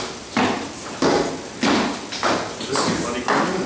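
Hard-soled shoes walking across a wooden stage: about seven sharp steps, roughly one every half second, each echoing briefly in the hall.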